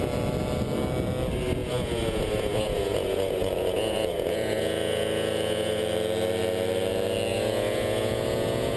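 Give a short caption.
A 100cc McCulloch MC8 two-stroke kart engine running at racing speed.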